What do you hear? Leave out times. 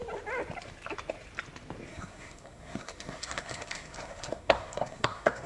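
Springer spaniel eating dry kibble from a metal bowl.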